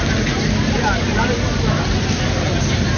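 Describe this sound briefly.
Crowd chatter, many voices overlapping with no single speaker standing out, over a steady low machine-like rumble.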